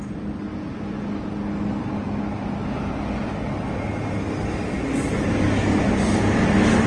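NSW TrainLink diesel railcar set passing through the station, its engines humming and growing steadily louder as it comes close, with wheel noise on the rails in the last couple of seconds.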